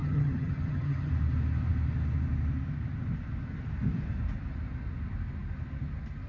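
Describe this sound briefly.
Mercedes-Benz OM936LA six-cylinder diesel of a city bus, through its Voith DIWA.6 automatic gearbox, running under load as the bus climbs, heard from inside the passenger cabin.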